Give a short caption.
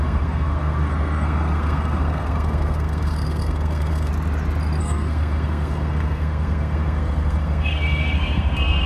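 Outdoor ambience dominated by a steady low rumble of road traffic.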